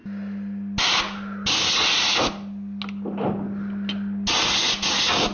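Compressed-air blow gun blasting debris out of a stepper-motor rotor held in a lathe chuck: three long hissing blasts with a few short puffs between them. A steady low electrical hum sounds underneath.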